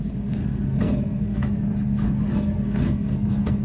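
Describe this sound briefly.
An engine idling with a steady low hum, with several short knocks and scrapes from hard plastic gear being handled on pavement.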